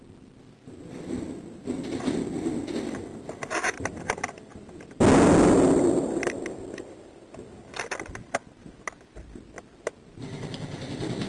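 Airsoft guns firing scattered sharp shots in the dark. About five seconds in there is one much louder sudden bang that fades over about a second.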